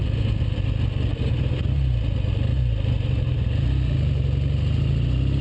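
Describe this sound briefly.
Norton Dominator 99's 600 cc parallel-twin engine running under load on the road, just rebuilt. Its revs climb.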